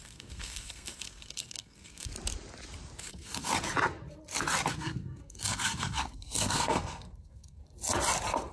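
A kitchen knife chopping green onion on a cutting board, in quick runs of strokes about once a second, starting about three and a half seconds in.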